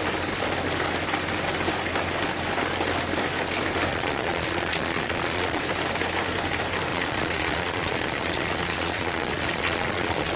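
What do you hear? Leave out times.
Steady rain falling.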